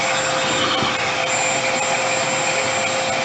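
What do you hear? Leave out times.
RevAir reverse-air hair dryer running steadily: a constant rush of air with a steady hum under it, its suction wand drawing a section of hair through to dry it.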